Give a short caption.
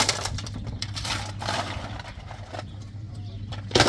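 Steel shovel scraping into a pile of broken stones and tipping them into a steel wheelbarrow.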